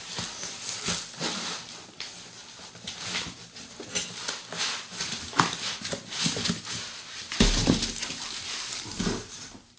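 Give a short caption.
Cardboard box and foam packing being handled and pulled apart: irregular scraping, rubbing and knocks.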